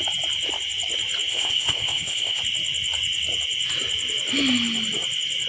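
Crickets chirring steadily in a night-time insect chorus, with faint soft clicks from a mother dog licking her newborn puppies. A brief low falling whimper comes about four and a half seconds in.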